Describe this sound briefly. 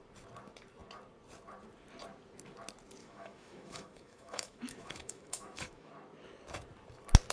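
Soft clay slime being squeezed, poked and folded by hand, making irregular sticky clicks and small pops.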